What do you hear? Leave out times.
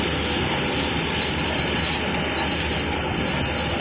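Automatic coach washing plant at work on passing railway coaches: a steady rush of water spray hissing and rotating brushes scrubbing the coach sides, over the rumble of the train.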